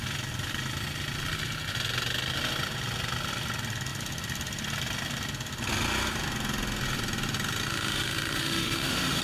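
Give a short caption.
Quad bike (ATV) engine running at low speed.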